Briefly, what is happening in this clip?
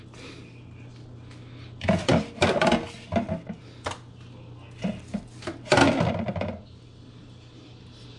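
Kitchen handling sounds of raw fish fillets being wiped with a paper towel and laid in a metal baking pan: scattered light clicks and knocks.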